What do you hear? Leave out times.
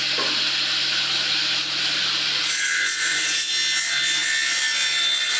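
Panel saw with a 7.5 kW three-phase main motor running steadily, its blade ripping a narrow strip of wood fed along the rip fence.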